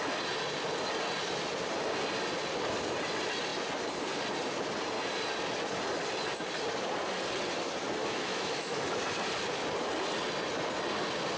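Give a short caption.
Freight train of tank cars rolling past at close range: a steady, loud noise of steel wheels running on the rails.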